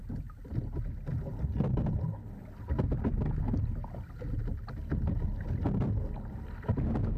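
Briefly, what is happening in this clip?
Single scull being rowed: water rushing along the hull.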